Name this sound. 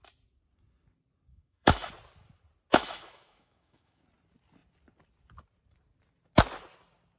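pistol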